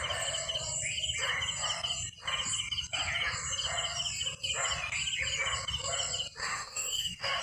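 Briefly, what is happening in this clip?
Dawn chorus of many birds calling and chirping, short repeated calls over one another, above a steady high-pitched insect chorus.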